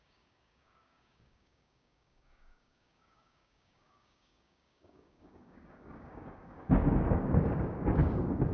Soundscapes > Nature
This distant thunder sound was recorded before a moderate thunderstorm arrived. Recording made with Zoom H4n.
thunder, mountain, nature, field-recording, storm